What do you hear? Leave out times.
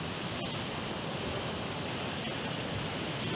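Sea surf breaking and washing in foam over a rocky shore.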